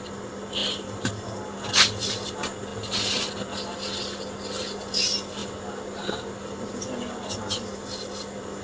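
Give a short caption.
Steady low hum of room tone with a few soft taps and rustles as paper picture cards on sticks are handled and pressed onto a cardboard display board.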